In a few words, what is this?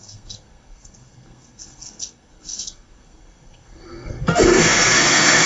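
straight razor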